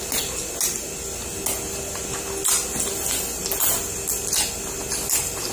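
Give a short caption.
Close-up mouth sounds of a person chewing braised octopus.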